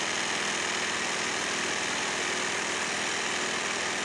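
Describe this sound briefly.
Electric sewing machine running steadily as it stitches free-motion machine embroidery (kadai) on a suit fabric held in a hoop.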